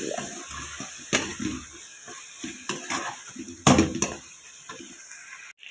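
Onion-tomato masala sizzling as it fries in a nonstick kadai, stirred with a metal spoon that scrapes the pan and strikes it with several sharp clinks. The sound cuts out briefly near the end.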